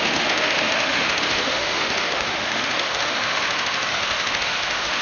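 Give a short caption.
G-scale Aristocraft U25B model diesel locomotives and freight cars running on garden track: a steady rushing of metal wheels on the rails and the running gear.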